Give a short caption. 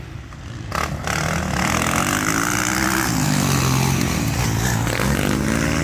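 Two motocross dirt bikes racing past, their engines revving hard and dropping back again and again as the riders work the throttle and gears through corners and jumps.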